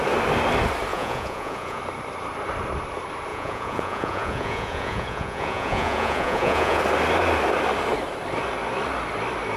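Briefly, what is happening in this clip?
Triumph Explorer XC's 1215cc three-cylinder engine running at low road speed.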